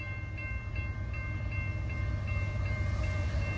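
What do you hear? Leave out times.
Union Pacific diesel freight locomotives passing close, with a loud rumble and wheel clatter.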